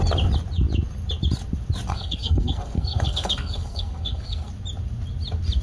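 Baby Polish chicks peeping: a steady stream of short, high peeps, several a second, over a low rumble.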